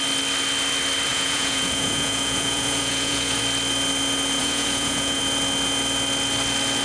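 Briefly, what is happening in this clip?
Logo 600SE electric radio-controlled helicopter.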